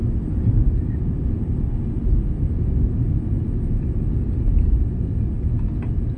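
Steady low rumble of a Boeing 787-10 airliner's jet engines and rushing air, heard from inside the cabin during the climb after takeoff.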